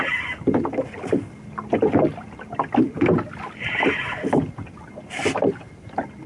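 Water slapping irregularly against the hull of a small boat, with two short bursts of a fishing reel whirring, at the start and about three and a half seconds in, while a hooked ray is pumped up from the bottom.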